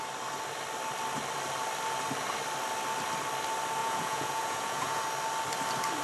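KitchenAid Artisan stand mixer running steadily, its flat beater turning through a batter of beaten eggs and tapa de dulce; the motor gives a constant whine over an even whir.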